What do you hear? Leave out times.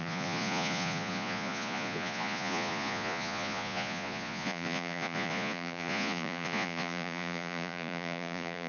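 Jet ski engines running out on the river: a steady drone over a rushing noise.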